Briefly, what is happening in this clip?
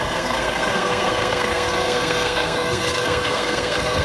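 Police helicopter flying away after lifting off.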